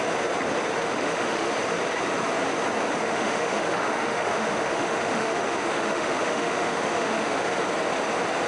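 Westinghouse R68 subway car running at speed through a tunnel, heard from inside the car: a steady, loud rumble of wheels on rail.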